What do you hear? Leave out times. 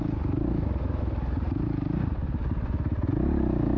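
Off-road vehicle engine running continuously while being driven, its pitch rising and falling over and over with the throttle.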